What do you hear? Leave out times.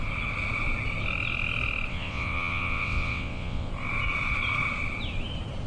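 Frogs calling.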